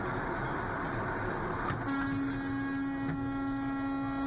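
Steady road and engine rumble inside a truck cab. About two seconds in, a vehicle horn starts and is held as one unbroken steady tone.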